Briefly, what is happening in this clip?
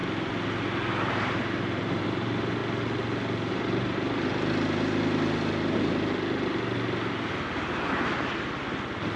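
Honda Super Cub C125's single-cylinder engine and exhaust running steadily under way, heard from the bike itself. The engine note shifts in pitch a few times as the speed changes.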